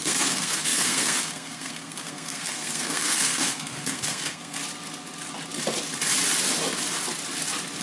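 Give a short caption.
Crinkly fabric cat play tunnel rustling and crinkling in irregular bursts as a kitten scrambles through it.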